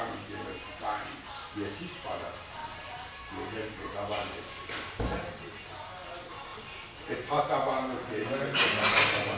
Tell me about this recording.
Into a sad bakery pastry, an old client is discussing with the old baker. It's the local market day. The baker looks so sad that Droopy character is a joker beside to this old man.